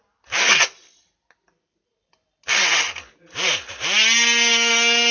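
Homemade mini drill built from a 12 V 550-size DC motor, drilling small holes in a board. It is switched on in short bursts, the whine rising as the motor spins up and falling as it winds down, then runs at a steady pitch for about a second and a half before being cut off sharply near the end.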